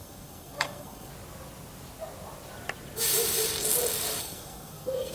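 Two small metal clicks, then about a second of hissing sizzle as a soldering iron tip melts solder and flux onto a small bead and its wire loop.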